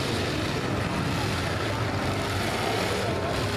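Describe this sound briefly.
Demolition derby cars' engines running and revving together in the arena, a steady mechanical din.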